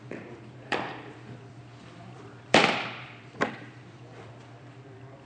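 Three sharp baseball impacts, about a second in, near three seconds (the loudest) and half a second later, each echoing around an indoor training hall, over a steady low hum.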